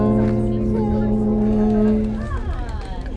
This singer performed while I was walking through Victoria Park Food Market.
MixPre 3 with 2 x Sennheiser MKH 8020s
Greater London, England, United Kingdom, 28 December 2019